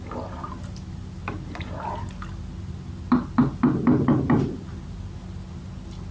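Wooden spatula stirring rice in broth in a pot, then knocked on the pot about six times in quick succession a little past the middle, the loudest sounds, over a steady low hum.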